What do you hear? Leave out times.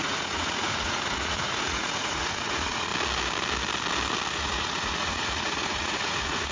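Large consumer ground fountain firework spraying sparks.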